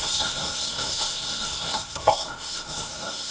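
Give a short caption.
Paper towel rubbing olive oil around a hot cast iron pan to re-season it, a steady hiss of wiping and sizzling oil. A few light knocks of the pan.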